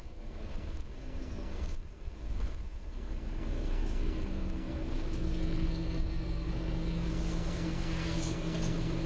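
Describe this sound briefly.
Scania OmniCity double-decker bus heard from inside the passenger saloon while under way: a steady diesel engine drone and road rumble.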